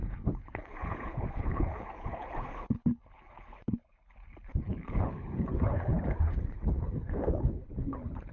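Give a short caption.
Swimming-pool water heard through a submerged camera: muffled churning and knocking with irregular surges as swimmers move.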